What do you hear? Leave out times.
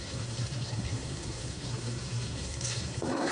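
Shallots, garlic and ginger sizzling in a little hot oil in a frying pan while being stirred, the utensil scraping and knocking against the pan again and again. The aromatics are being sautéed until fragrant.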